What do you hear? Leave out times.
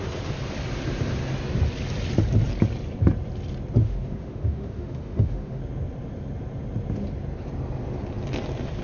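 Water spray from a Ryko SoftGloss XS rollover car wash drumming on the car, heard from inside the cabin as a steady rain-like rush with a low rumble.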